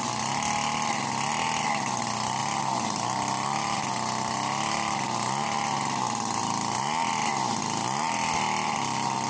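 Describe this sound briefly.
Two-stroke chainsaw running under load as it rip-cuts along the length of a large timber beam, its engine pitch rising and falling over and over.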